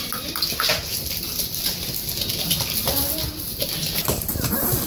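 Staffordshire Bull Terrier puppies playing in their pen: paws and claws pattering and scrabbling on the floor with scattered taps, and a few short puppy vocal sounds about three seconds in.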